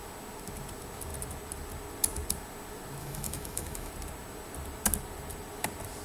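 Computer keyboard keys tapped in scattered, irregular clicks, some in quick little clusters, over a faint steady hiss.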